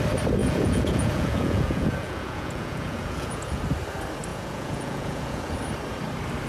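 Wind buffeting the microphone over the rumble of riding along a street. It is loud and gusty for about the first two seconds, then settles into a steadier, quieter road and engine noise.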